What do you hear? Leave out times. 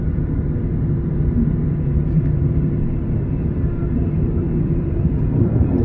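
Boeing 737-800 cabin noise: the CFM56-7B engines and airflow make a steady low rumble with a constant hum running through it.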